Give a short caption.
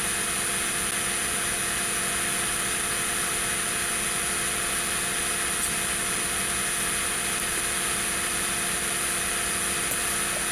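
Steady background hum and hiss with a few faint, fixed tones running under it, and a couple of faint ticks.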